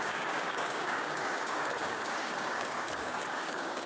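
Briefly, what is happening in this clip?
Audience applauding.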